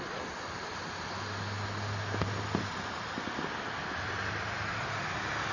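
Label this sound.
fireworks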